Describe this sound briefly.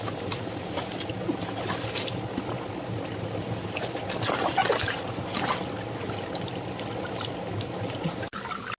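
Shallow stream trickling over rocks, with a few short splashes from feet wading through the water.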